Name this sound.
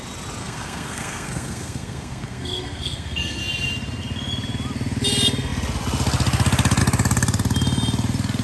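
motorcycle traffic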